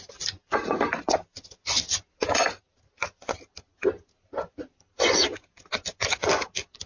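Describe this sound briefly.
Close-miked eating sounds from braised marrow bones and meat: pulled apart by gloved hands, bitten and chewed, in many short irregular wet smacks and tearing noises.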